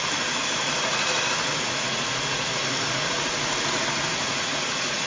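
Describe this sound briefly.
Electric hand mixer running steadily, its beaters whipping instant coffee, sugar and hot water into foam in a glass bowl.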